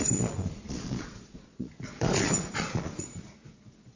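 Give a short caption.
An adult goldendoodle and a puppy play-fighting, with dog play noises and scuffling in irregular bursts broken by short pauses.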